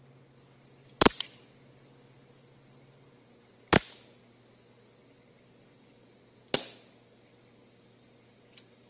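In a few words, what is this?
BB gun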